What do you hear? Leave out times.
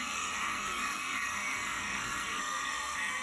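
Electric beard trimmer running with a steady buzz as it is worked through short hair around the ear.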